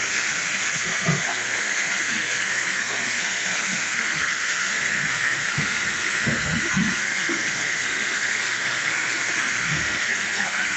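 Steady rush of water pouring from a pipe into a pool and splashing on the surface, with a few faint low knocks here and there.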